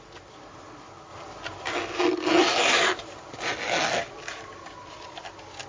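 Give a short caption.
Zipper on a nylon hard-shell sunglasses case being pulled open in two strokes.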